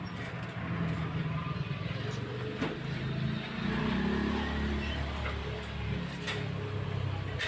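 Low rumble of a motor vehicle running, swelling about halfway through, with a few sharp clicks from a hand working inside a wire birdcage.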